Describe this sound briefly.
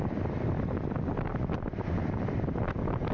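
Wind rushing and buffeting over the microphone of a rider on a moving electric scooter, with steady road noise.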